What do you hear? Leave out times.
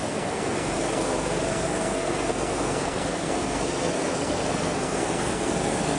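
Go-kart engine heard from on board, its revs climbing in long pulls and dropping back sharply several times as the kart goes from straights into corners.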